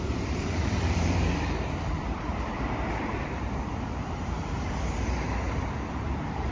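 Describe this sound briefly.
City street traffic.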